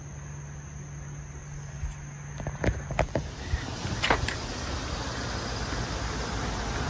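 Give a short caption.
Footsteps on a dirt path with a faint steady insect drone.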